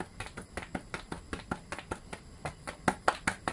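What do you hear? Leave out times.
Wooden rolling pin working a stuffed potato paratha on a granite countertop.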